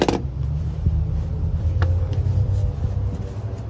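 A knife drawn along a metal straightedge on thin board, failing to cut through. There is a sharp knock just after the start and a click about two seconds in, over a steady low rumble.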